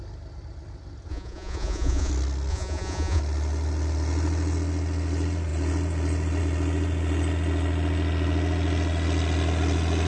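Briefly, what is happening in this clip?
Tractor engine running steadily while pulling a plough through the field.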